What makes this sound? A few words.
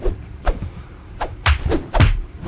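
whacks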